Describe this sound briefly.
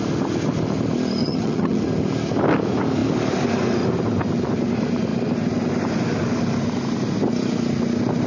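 Motorcycle engine running steadily while riding in traffic, over wind and road noise.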